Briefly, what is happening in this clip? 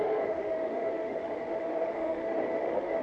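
Machinery running with a steady whir and a constant hum, unchanging in level.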